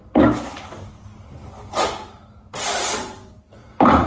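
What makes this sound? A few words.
trowel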